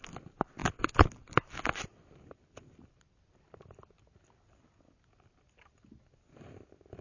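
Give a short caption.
Handling noise aboard a small fishing boat.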